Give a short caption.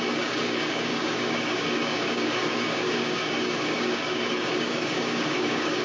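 Atlas metal lathe running steadily in reverse, turning a steel spindle while hand-held abrasive is pressed against it to polish it.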